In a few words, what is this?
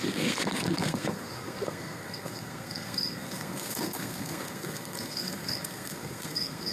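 cricket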